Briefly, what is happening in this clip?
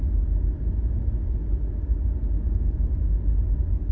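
Steady low rumble of a car driving, heard from inside the cabin, with its tyres on wet pavement.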